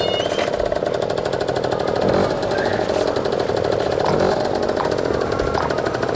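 Small motorbike engine running with a fast, even putter.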